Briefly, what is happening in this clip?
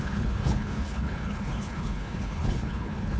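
Car cabin noise while driving: a steady low rumble of engine and tyres on the road, with a couple of faint ticks.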